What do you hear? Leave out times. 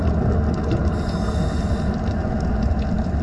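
Underwater reef sound heard through a camera's waterproof housing: a steady low rumble with scattered sharp clicks.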